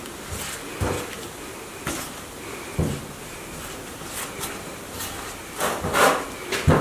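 Hands pressing and turning chicken wings in dry flour in a ceramic dish: several soft thuds with rustling of flour, the loudest near the end.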